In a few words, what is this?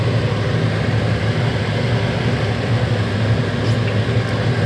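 spoon on pot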